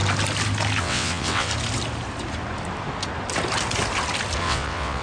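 River water flowing and trickling, with scattered small splashes and sloshes.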